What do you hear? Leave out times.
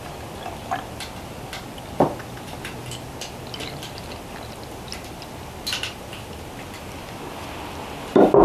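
Milk poured from a ceramic pitcher into an earthenware pot, a faint liquid pour with scattered small clicks.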